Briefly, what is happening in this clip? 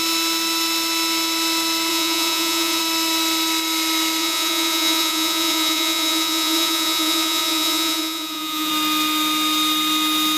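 Die grinder mounted on the lathe's tool post, running with a steady high whine as its mounted stone grinds the inside of the jaws of an old scroll chuck, truing the jaws, with sparks flying.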